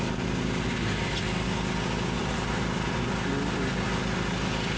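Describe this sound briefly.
Small petrol engine running steadily at an even speed, with no change in pitch or level.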